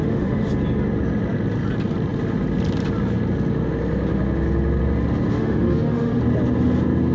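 MAN NL223 city bus's diesel engine and Voith DIWA automatic gearbox heard from inside the cabin, running steadily under way with its engine and transmission note rising in pitch as the bus gathers speed.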